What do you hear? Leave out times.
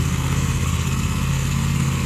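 Aprilia RS457's 457 cc parallel-twin idling steadily through its stock exhaust, the factory exhaust note before a full-system exhaust is fitted.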